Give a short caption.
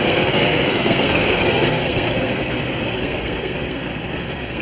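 Engines of a twin-engine propeller airplane running steadily.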